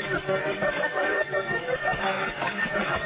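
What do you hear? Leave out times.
Bells ringing without pause during a homam puja, a fast run of strikes over a steady high ringing.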